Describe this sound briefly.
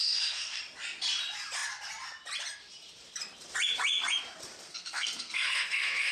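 Barnard's parakeets calling: bursts of rapid, sharp, repeated notes, broken by short pauses.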